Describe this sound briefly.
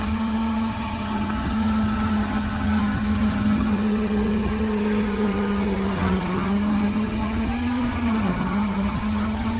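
Countertop blender motor running steadily as it blends Oreo cookies and vanilla ice cream into a shake.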